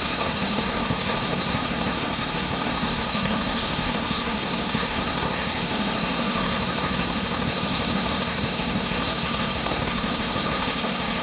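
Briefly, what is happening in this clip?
2012 Paccar PX-6 inline-six diesel engine idling steadily, with an even, rapid firing pulse.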